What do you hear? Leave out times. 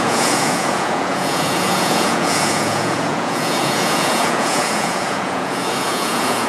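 Air-resistance rowing machine's caged fan flywheel whirring under steady rowing.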